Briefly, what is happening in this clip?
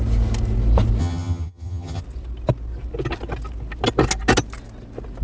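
Pipe wrenches clicking and knocking against the plastic nuts of a PVC water-pipe repair coupling as they are tightened: scattered sharp ticks.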